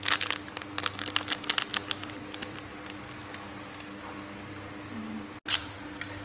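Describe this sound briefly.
Apple snails in their shells and cut lemongrass being tossed and stirred in a stainless steel bowl.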